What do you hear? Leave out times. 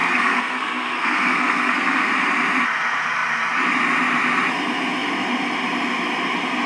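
FM radio static from a Mazda cassette car stereo tuned to 87.9 with no station, a steady hiss. Its tone and level shift in steps several times as the stereo's tone knobs are turned.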